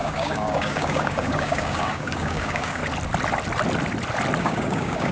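Water lapping and splashing around a small boat on a lake, with wind noise on the microphone.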